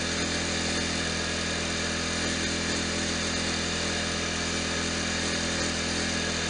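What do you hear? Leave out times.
Poulan Pro lawn tractor's engine running steadily at one constant pitch while the tractor drives along.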